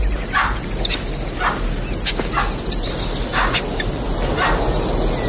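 Short, sharp animal alarm calls repeating about once a second, given by the herd that has spotted a stalking lion.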